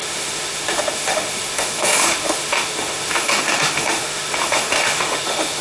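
Light metallic clicks and ticks as a bump key is slid into a Ruko Flexcore euro profile cylinder and worked in the keyway, the pins clicking over the key's cuts. A louder click comes about two seconds in.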